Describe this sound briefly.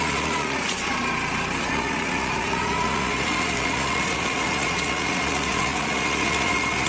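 Erkunt Kısmet 55e B orchard tractor's diesel engine running steadily under load as it pulls a nine-tine cultivator through soil.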